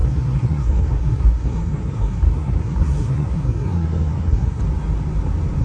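Steady low rumble of a car driving, heard inside the cabin: engine and road noise of a Honda BR-V under way.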